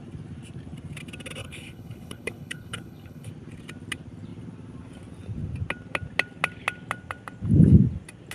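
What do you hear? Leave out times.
Broad-bladed knife shaving and scraping a thin strip of fresh bamboo: runs of sharp clicks and scrapes as the blade catches and peels the fibres.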